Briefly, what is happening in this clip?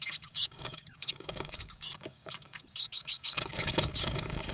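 Blue tit nestlings in a nest box giving high, rapid begging calls in repeated bursts while an adult blue tit is among them.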